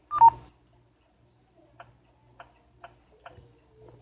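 Uniden Home Patrol-1 scanner's touchscreen key beep, a loud falling two-note beep about half a second in as Accept is pressed, followed by four short, soft ticks about half a second apart as the menus are tapped through.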